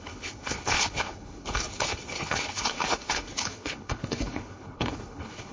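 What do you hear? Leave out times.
Tarot cards being handled and shuffled: an irregular run of soft clicks, snaps and rustles.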